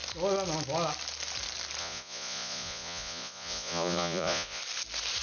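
Chicken pieces sizzling in hot oil in a wok over a gas burner on high heat, with the light scrape and clatter of a spatula and chopsticks stirring them.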